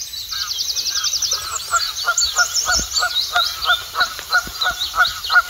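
Geese honking, a steady run of calls about two a second that grows louder, with small songbirds singing high above. The sound cuts off suddenly near the end.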